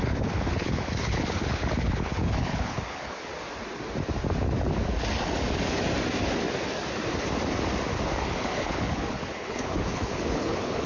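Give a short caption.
Surf breaking and washing up a sandy beach, with wind buffeting the microphone in gusts.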